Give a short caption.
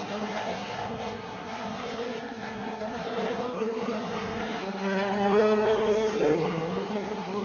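A small field of stock cars racing on a dirt oval, their engines running hard under throttle.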